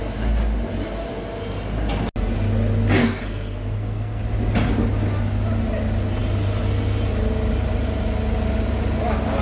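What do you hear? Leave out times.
Komatsu PC75 excavator's diesel engine running steadily under working load as it digs and loads soil into a dump truck, with a few knocks from the bucket and boom.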